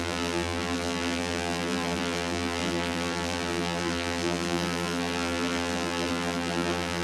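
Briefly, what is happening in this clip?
Hoover H Wash 300 Plus front-loading washing machine turning its drum at tumble speed, the wet load sloshing in water over a steady motor hum made of several even tones.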